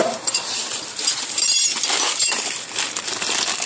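Clear plastic bags of mounting hardware crinkling as they are handled, in quick irregular crackles, with the loudest bursts about one and a half and two and a half seconds in.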